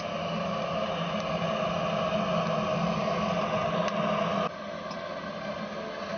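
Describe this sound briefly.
Handheld butane torch blasting a steady flame into a wood stove's firebox to get firewood that won't catch burning.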